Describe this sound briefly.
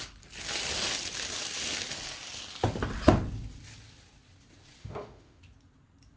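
Plastic shrink wrap being torn and crinkled off a cardboard box, with scattered handling clicks throughout.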